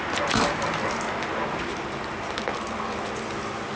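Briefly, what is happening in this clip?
A long-handled garden hoe chopping into soil and roots to dig out a hazelnut sucker.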